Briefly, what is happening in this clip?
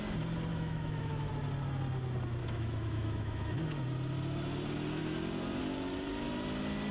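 Honda VFR800X Crossrunner's V4 engine heard from on board, its note climbing and falling again and again as the throttle is opened and closed through the bends, over a steady rush of wind and road noise.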